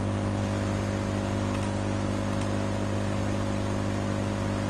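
Steady low electrical hum with hiss from the recording setup, and two faint mouse clicks about two seconds in, the second under a second after the first.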